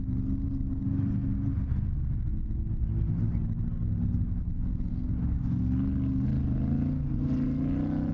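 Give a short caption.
AC Cobra 427's big-block V8 running hard under racing load. The revs climb and drop over and over as the car accelerates and lifts through the slalom.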